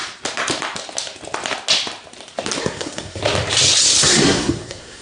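Cardboard box rustling and scraping, with a run of short taps and scratches as a cat moves about inside it; a longer, louder rustle comes about four seconds in.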